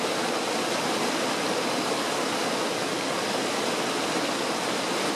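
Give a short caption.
Shallow river rapids rushing over boulders: a steady, even rush of white water.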